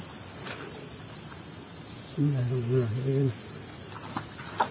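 Steady, high-pitched chorus of insects, with a man's brief low murmur in the middle.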